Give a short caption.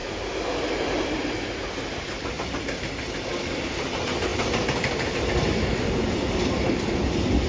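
Ludmilla diesel locomotive approaching under power.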